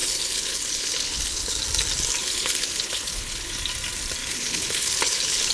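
Beef pieces searing hard in hot clarified butter in a cast-iron Dutch oven: a steady sizzling hiss with small crackles and spits.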